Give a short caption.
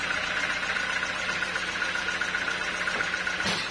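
Band sawmill machinery running steadily, a low drone under a high whine.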